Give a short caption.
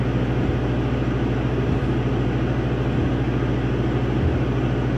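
Laser engraver running while it burns a design into a wooden board.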